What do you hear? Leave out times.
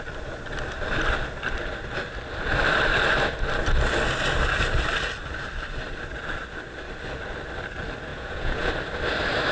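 Skis sliding and scraping over packed snow during a downhill run, with wind rushing over the action camera's microphone.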